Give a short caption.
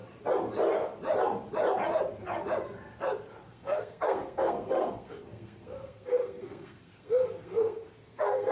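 Dogs barking in an animal-shelter kennel block.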